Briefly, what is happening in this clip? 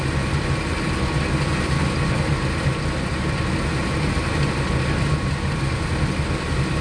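Claas Lexion combine running steadily while harvesting soybeans, heard inside the cab: a continuous low engine and threshing drone with a thin, constant high whine over it.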